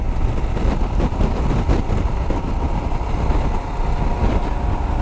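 Royal Enfield Himalayan's single-cylinder engine running steadily while riding at a constant road speed, heard from the saddle with heavy wind rush on the microphone.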